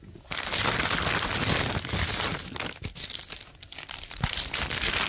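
Plastic bags crinkling and rustling as hands rummage in a plastic mailer and pull a plastic bag out. It starts about half a second in, is loudest over the next second or so, then goes on more quietly and unevenly.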